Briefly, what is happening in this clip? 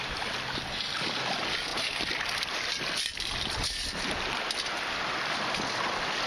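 Shallow water sloshing and lapping around a wader in a bay, with wind rushing over the microphone.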